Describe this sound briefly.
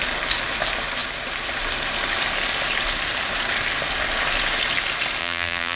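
Chicken pieces sizzling in oil in a frying pan as they sear and brown.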